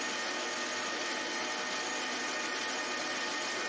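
Metal lathe running steadily, its chuck spinning while the cutting tool works a small metal part: an even whirring with a faint whine.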